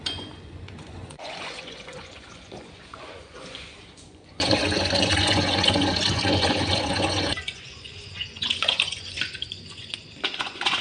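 A couple of sharp clicks, then a tap running hard onto boiled papaya flowers in a perforated steel colander for about three seconds, rinsing them. After it stops, wet rustling and scattered taps as the flowers are handled.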